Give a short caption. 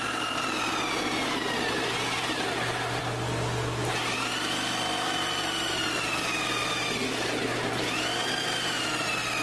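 Small handheld electric saw cutting through the thin wooden strip deck of a kayak. The motor whines steadily over a low hum, and its pitch sags under load and picks back up a few times as the blade is fed slowly along the curve.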